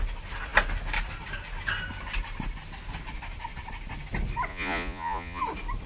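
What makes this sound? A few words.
dog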